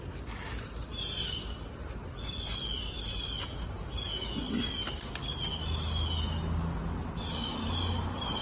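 A bird calling over and over: short, high, falling notes, often two or three in quick succession, repeated every second or so. A single sharp click about five seconds in.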